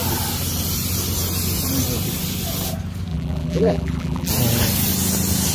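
Compressed-air spray gun hissing steadily as PU polish is sprayed onto wooden furniture; the trigger is let off for about a second and a half midway, then the spraying starts again. A steady low hum runs underneath.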